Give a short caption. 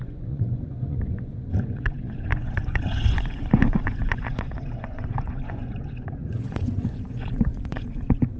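Underwater sound picked up by a GoPro in its housing in shallow sea.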